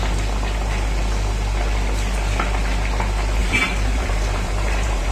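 Rice-flour thattu vadai discs deep-frying in hot oil in a kadai: a steady bubbling sizzle with small crackles, and one louder crackle about two-thirds of the way through.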